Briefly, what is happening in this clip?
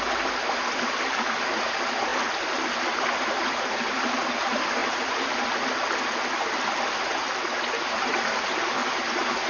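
Shallow stream water flowing steadily, a constant even rushing with a few faint clicks.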